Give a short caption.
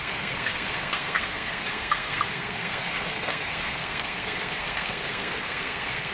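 Heavy downpour.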